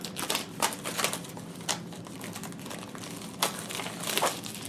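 Plastic shrink wrap being peeled and pulled off a boxed brush kit, crinkling in irregular sharp crackles.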